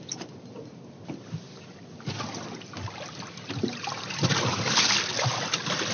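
Water splashing and sloshing beside a small boat as a hooked fish is brought up to the surface on light tackle, getting louder from about two seconds in, with scattered knocks and clicks.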